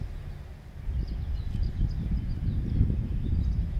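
Wind buffeting the microphone as an uneven low rumble, dipping just before a second in and then louder, with faint bird chirps above it.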